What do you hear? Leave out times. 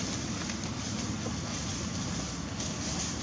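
Steady outdoor background noise: a low rumble.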